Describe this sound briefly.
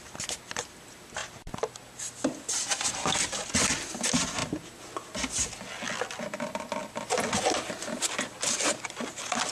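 Scattered handling clicks and rustles of cloth and plastic.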